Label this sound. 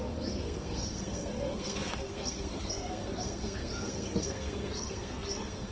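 animal chirp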